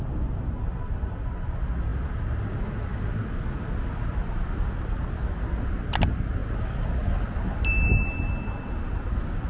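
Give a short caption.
Steady city street traffic hum.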